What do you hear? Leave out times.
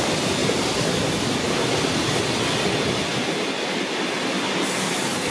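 ČSD class 555.0 steam locomotive 555.0153, a 2-10-0, and its train of coaches rolling past close by: a steady rumble and clatter of wheels on the rails.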